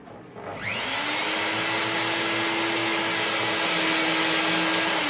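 Handheld rotary tool fitted with a small diamond cutting disc spins up about a second in and runs steadily with a dense grinding hiss as it saws into a circuit board. Its pitch drops as it winds down near the end.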